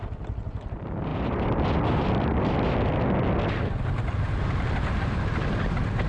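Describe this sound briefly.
Honda motor scooter being ridden, its small engine running steadily under wind and road noise.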